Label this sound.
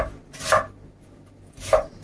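knife chopping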